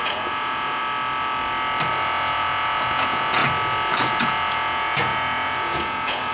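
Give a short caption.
Steady grinding buzz from the jammed CD changer mechanism of a Sony MHC-VX7 mini hi-fi, running on without a break, with a few faint clicks over the top. The disc tray is stuck, and the owner suspects the drive belt inside has rotted.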